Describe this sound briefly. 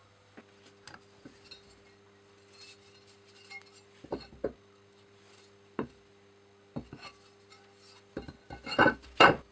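A rusty Keesteel broad axe head knocked and set down on a wooden workbench: a scattering of separate clunks.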